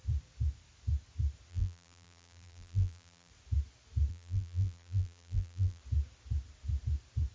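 A series of about twenty short, dull, low thumps, irregularly spaced at roughly two to three a second.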